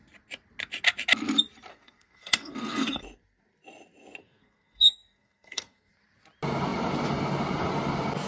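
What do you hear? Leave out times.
Light scattered clicks and scrapes of hand work on a steel plate.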